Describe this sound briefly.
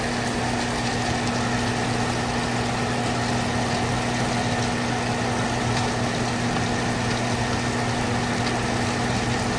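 Steady hum of the fish tank's equipment, with water bubbling and running through the tank.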